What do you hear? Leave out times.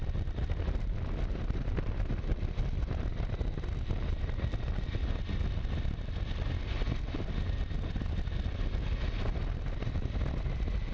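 Motorcycle riding at steady speed: a constant rush of wind over the microphone with the engine running underneath, and a faint high whine that drifts slightly in pitch.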